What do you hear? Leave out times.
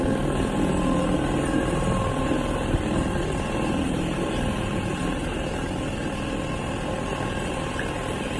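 Small outboard motor on a dinghy running steadily.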